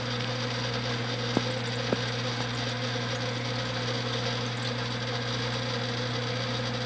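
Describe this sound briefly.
Steady electric buzzing hum of an aquarium pump, with a few faint clicks scattered through it.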